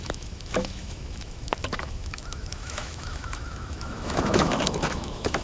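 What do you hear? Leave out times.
Forest ambience.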